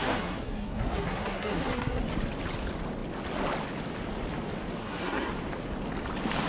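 Small waves washing in at the water's edge, a swell of hiss about every second and a half, over a low rumble of wind on the microphone.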